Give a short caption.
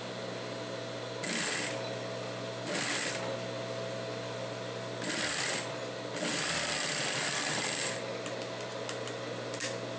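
Industrial straight-stitch sewing machine binding a fabric edge: the motor hums steadily, broken by about eight short runs of stitching.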